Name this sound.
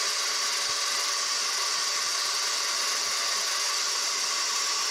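angle grinder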